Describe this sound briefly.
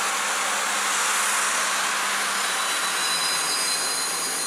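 Mazak Nexus CNC lathe running with a steady whir and a low hum.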